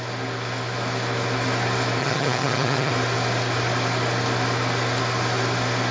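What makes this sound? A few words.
machine hum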